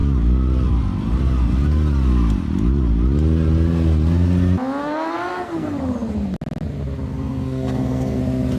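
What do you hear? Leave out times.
Motorcycle engines revving up and down again and again during stunt riding, mainly the Kawasaki Ninja 636 sport bike.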